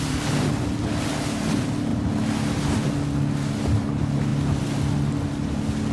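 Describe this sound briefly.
Motorboat under way: its engine hums steadily beneath loud rushing from wind on the microphone and water splashing along the hull, swelling and fading in irregular gusts.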